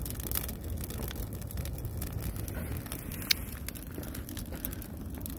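Firewood burning hard in a perforated metal fire bucket: a steady low rumble of flames with frequent crackles and pops, one sharper pop a little past the middle.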